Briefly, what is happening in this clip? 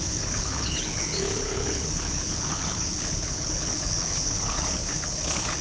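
A steady, high-pitched chorus of insects in the summer grass, under a low rumble of wind on the microphone.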